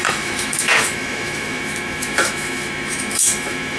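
Scissors snipping upholstery fabric where it is cut back around a chair leg: four short, sharp snips spread over a few seconds.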